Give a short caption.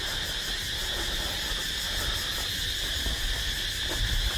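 Steady chorus of insects at dusk, a continuous high buzzing and trilling in several pitches, with irregular low rumbles underneath.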